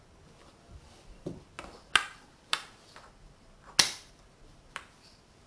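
Magnetic wooden building blocks clicking together as they are stacked into a tower: several sharp wooden clicks at irregular intervals, the two loudest about one and a half and three and a half seconds in.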